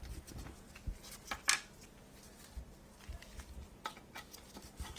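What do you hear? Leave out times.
Scattered light metallic clinks and rattles of hand tools and bolts being handled during an engine teardown.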